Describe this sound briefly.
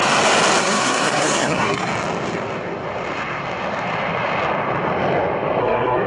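Twin-engine fighter jet taking off on afterburner.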